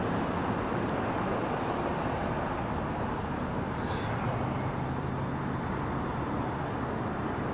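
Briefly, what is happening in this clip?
Road traffic noise.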